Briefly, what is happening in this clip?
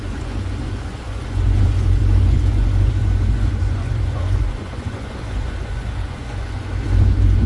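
Water taxi's engine running steadily as the boat travels along the river, with an uneven low rumble that rises and falls.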